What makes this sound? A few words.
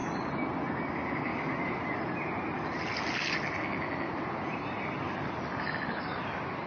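ambient noise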